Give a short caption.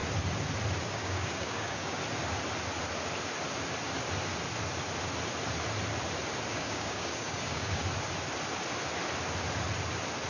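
Heavy rain pouring down, a dense steady hiss on the gravel yard and the corrugated roof overhead, with low rumbles of thunder rolling in several times.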